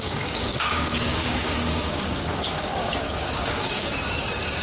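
Water running from a tap into a basin while hands and feet are washed under it. There is one brief, sharper sound about half a second in.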